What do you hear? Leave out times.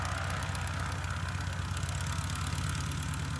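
Luscombe 8A Silvaire's piston engine idling steadily on the ground, its propeller turning over with an even low pulse.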